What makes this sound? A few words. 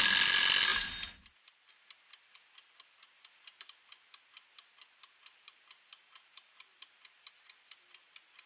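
kitchen timer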